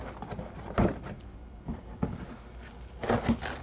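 Box cutter slitting the packing tape along the seam of a cardboard box, with faint scraping and a few sharp knocks on the cardboard, the loudest a pair near the end.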